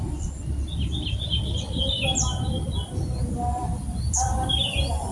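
Small birds chirping: several short bursts of high chirps and trills, over a steady low background rumble.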